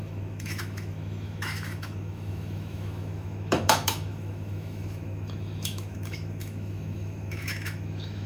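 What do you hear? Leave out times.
Eggs being cracked on the rim of a plastic measuring jug: a few scattered sharp taps and shell cracks.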